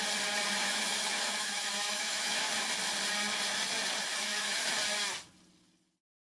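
High-pressure water jet lance cutting into a concrete slab: a loud, steady hiss with a steady low hum beneath it. It cuts off suddenly about five and a half seconds in.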